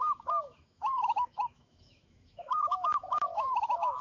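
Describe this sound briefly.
Zebra doves (perkutut) cooing.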